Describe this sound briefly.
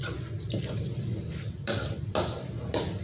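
Boiled instant noodles being stirred into a frying mixture in a pan, the cooking utensil scraping and clacking irregularly against the pan over a low sizzle.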